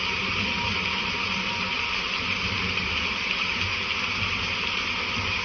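Steady low hiss and hum of room tone, with no distinct sound event.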